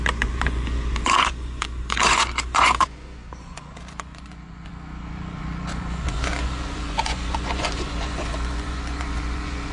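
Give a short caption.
Steady low hum of a car running, heard from inside the cabin.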